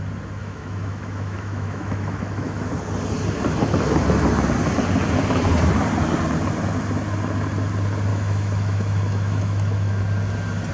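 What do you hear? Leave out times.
Electric train passing with a locomotive and freight wagons, giving a steady low electric hum and the rush of wheels and wagons on the rails.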